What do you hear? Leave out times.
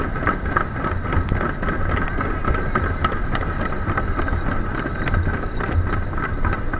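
A crowd walking, with many irregular footsteps and small clicks, over a steady high-pitched drone.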